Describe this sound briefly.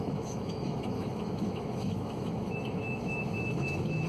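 Scania K280UB city bus standing with its DC09 engine idling, heard from inside the passenger cabin.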